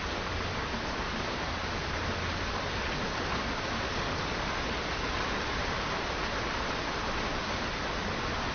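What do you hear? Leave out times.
Steady rain falling, with a low rumble of distant thunder swelling and fading underneath.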